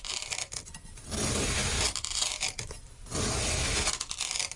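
A knife blade slicing down through a molded block of kinetic sand, a crunchy scraping with each cut. Several cuts come one after another, with short pauses between them.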